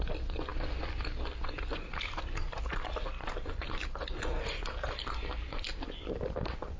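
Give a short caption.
Close-miked chewing and biting on braised pig trotter, with a steady run of wet, sticky mouth clicks and lip smacks and occasional crunchy bites. A faint low hum sits underneath.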